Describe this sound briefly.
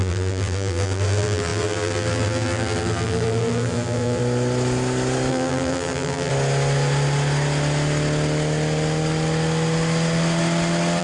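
Mazda MX-5 (NA Miata) race car's four-cylinder engine making a full-throttle pull on a chassis dyno.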